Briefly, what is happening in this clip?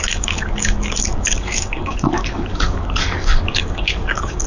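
Shiba Inu chewing and biting a chewy chicken skewer treat close to the microphone: a run of irregular sharp clicks and crunches from its jaws.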